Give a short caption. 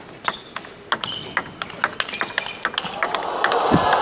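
Table tennis rally.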